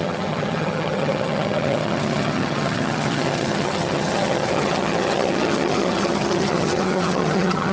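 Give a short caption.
Kubota L5018 50 HP diesel tractor engine running steadily while its PTO-driven rotary mower cuts tall grass. It grows steadily louder as the tractor draws closer.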